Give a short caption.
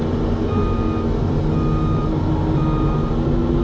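Cat 310 excavator's diesel engine and hydraulics working under load while the machine lifts and twists a tall tree. The steady drone shifts pitch a little a few times.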